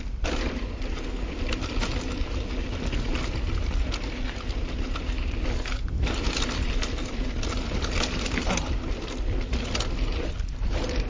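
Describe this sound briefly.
Mountain bike riding over a dry dirt trail: tyres crunching on loose dirt and gravel, with frequent rattles and knocks from the bike and a low rumble of wind on the camera microphone.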